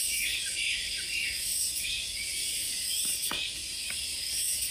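A dense, high-pitched chorus of summer insects, faint and steady with a pulsing texture, and one short sharp click about three and a half seconds in.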